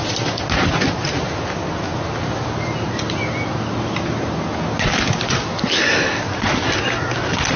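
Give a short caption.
A ram butting a hanging punching bag.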